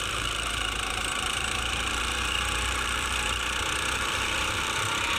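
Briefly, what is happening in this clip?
Go-kart engine running hard on a racing lap.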